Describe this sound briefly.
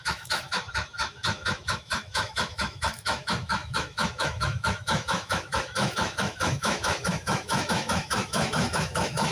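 BR Standard Class 5 two-cylinder 4-6-0 steam locomotive working hard.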